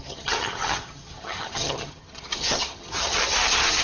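Rustling and rubbing of a drawstring bag and the flat artwork inside it being handled and slid out, in several bursts, the longest near the end.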